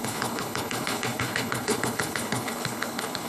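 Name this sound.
paintbrush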